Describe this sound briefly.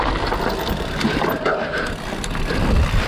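Mountain bike riding down a dirt trail: tyres rolling.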